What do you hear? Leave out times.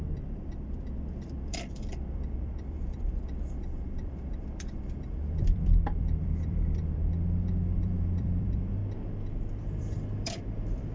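Car cabin noise while driving on a highway: a steady low engine and road rumble.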